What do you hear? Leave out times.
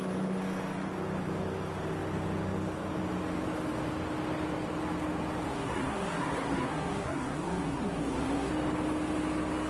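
Heavy diesel trucks pulling uphill past the roadside, one after another: a steady engine drone mixed with tyre and road noise.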